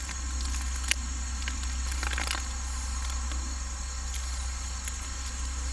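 Steady low background rumble, with a couple of faint short crackles about one and two and a half seconds in.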